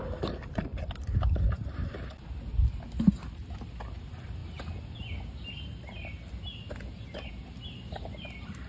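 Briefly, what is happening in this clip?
A dog eating raw food from a metal-lined bowl: wet chewing and licking, with many small clicks and a few low thumps.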